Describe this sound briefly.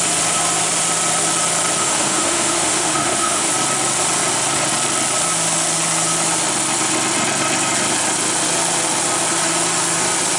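Gas-powered walk-behind concrete scarifier running with its small engine at steady speed while its cutter drum chews into the concrete slab, giving a loud, continuous grinding rattle.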